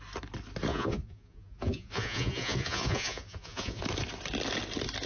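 Clear plastic sheet crinkling and rustling as it is handled, with light paper rustles from crafting by hand; a few scattered rustles at first, then a short lull, then steady dense crinkling from about one and a half seconds in.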